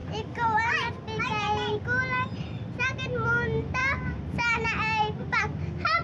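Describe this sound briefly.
A young girl singing in short, high-pitched phrases.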